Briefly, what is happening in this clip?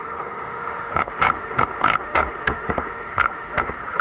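A camera dipped into the sea: a few knocks.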